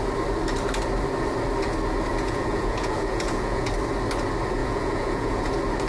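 Computer keyboard keys tapped a scattered handful of times, mostly in the first four seconds, over a steady background hum.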